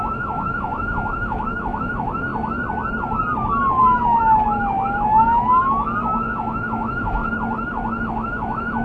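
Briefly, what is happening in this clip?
Emergency vehicle siren on a wail.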